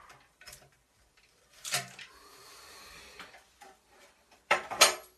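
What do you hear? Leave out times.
Sheet-metal exhaust fan housing being handled and moved.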